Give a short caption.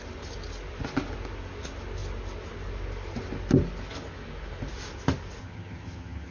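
UNO playing cards being handled: scattered light clicks and card slides.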